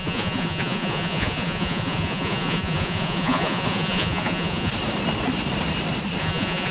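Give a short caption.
Outdoor ambience: a steady high-pitched drone, typical of insects, with scattered light clicks and rustles of macaques moving over dry leaves and gravel.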